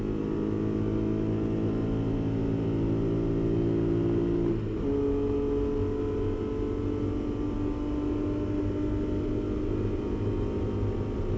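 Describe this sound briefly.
BMW 325is race car's inline-six heard from inside the cockpit at full throttle, revs climbing.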